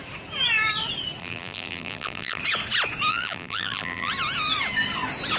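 Caged songbird singing: a falling whistled note about half a second in, then a run of quick down-slurred notes and warbling phrases through the middle.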